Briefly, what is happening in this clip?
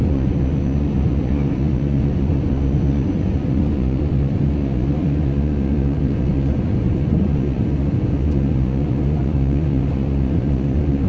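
Steady cabin noise inside a jet airliner descending to land: an even, low rush of airflow and engine noise, with a few faint steady tones above it.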